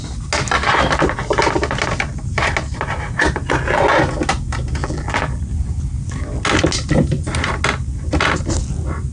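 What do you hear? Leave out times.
Hands handling a clear plastic blister tray and a glue tube on a tabletop.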